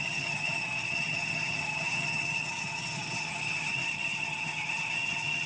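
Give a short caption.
Supercharged Chevrolet Camaro V8 with a centrifugal supercharger idling steadily on its first start after the supercharger build, a steady high whine riding over the engine's rumble.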